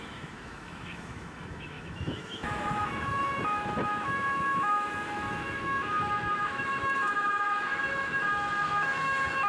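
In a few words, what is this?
siren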